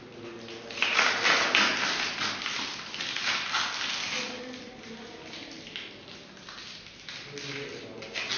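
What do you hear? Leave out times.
Scratchy rubbing and rustling.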